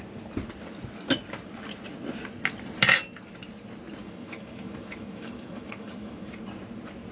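Cutlery clinking against a plate: a handful of scattered clinks, the loudest one ringing briefly about three seconds in.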